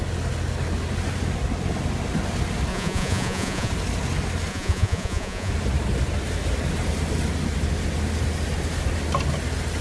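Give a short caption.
Vehicle engine running at low speed, heard from inside the cab, as it drives through a shallow creek.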